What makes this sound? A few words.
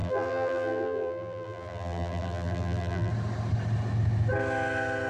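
train horn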